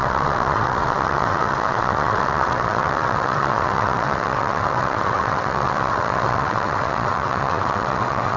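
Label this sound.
weir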